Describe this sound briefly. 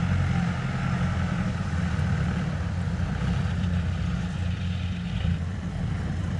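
Kubota RT120 diesel engine of a tracked rice-sack carrier converted from a harvester, running steadily as the machine crawls along under load.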